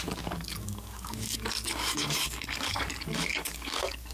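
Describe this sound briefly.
Close-miked eating sounds: crunchy mouthfuls of mixed rice being chewed, with a spoon scraping against a glass bowl.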